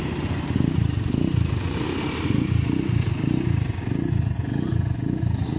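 Small quad bike (ATV) engines running as the bikes are ridden around.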